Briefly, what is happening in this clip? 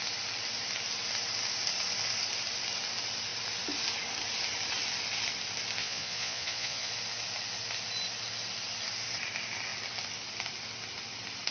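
Sliced bitter melon with garlic and ginger sizzling steadily in hot oil in a nonstick wok, with a few light clicks of the spatula.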